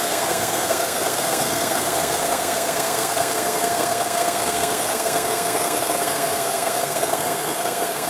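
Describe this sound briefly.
CNC router gantry and head traversing along the table under motor drive while the tool is moved to a measuring point.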